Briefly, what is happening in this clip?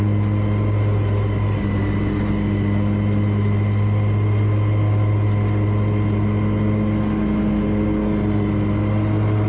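Commercial lawn mower's engine running at a steady speed while cutting grass, its pitch holding even throughout.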